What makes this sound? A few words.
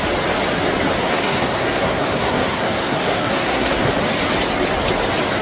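floodwater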